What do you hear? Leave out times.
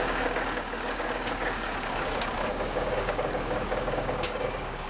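Glider launch winch's engine running steadily just after start-up, while the operator engages the clutch and brake.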